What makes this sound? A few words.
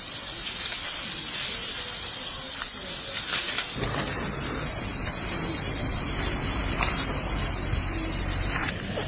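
hiss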